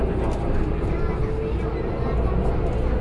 Chiang Kai-Shek Memorial Hall Station, Taipei - soundwalk
Walking into the MRT, Through the underpass, Waiting for the train platform to the MRT, Sony PCM D50 + Soundman OKM II